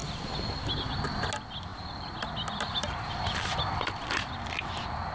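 Scattered sharp metal clicks and taps from handling an opened break-action double-barrel shotgun with caliber adapter inserts and shells in its chambers, the loudest about four seconds in. Steady insect chirring in the background.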